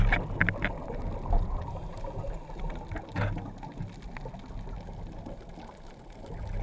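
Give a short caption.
Muffled underwater rumble of water moving around a camera in a waterproof housing.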